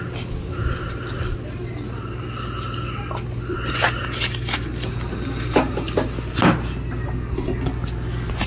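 Stack of Topps Gallery baseball cards being handled and sorted in the hands: soft rustling and scattered light clicks of card edges, the sharpest about six and a half seconds in, over a faint steady low hum.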